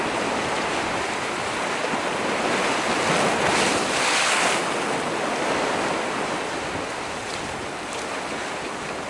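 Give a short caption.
Ocean surf and breaking waves, with wind buffeting the microphone.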